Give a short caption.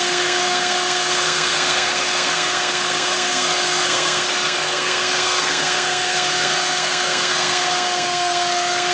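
Wet/dry shop vacuum switched on, its motor whine rising to a steady pitch over a strong rush of air as the hose sucks the sand-like media out of a fiberglass water softener tank.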